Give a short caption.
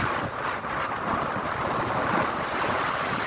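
Wind rushing over the microphone of a moving motorcycle, with engine and road noise under it.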